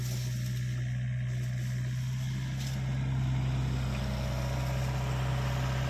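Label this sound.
excavator engine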